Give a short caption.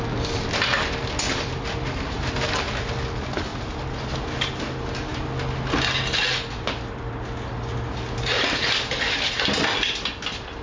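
Clattering knocks and bangs of a metal hand truck and stacked plastic soda delivery crates being moved and set down on a tile floor.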